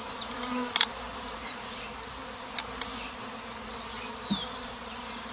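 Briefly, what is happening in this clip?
Swarm of honey bees buzzing steadily in the air, with a few short clicks and taps.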